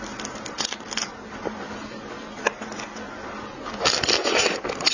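Small clicks and crackles as the shell of a raw shrimp is peeled off by hand. About four seconds in, louder wet chewing of the raw shrimp meat follows, close to a clip-on microphone.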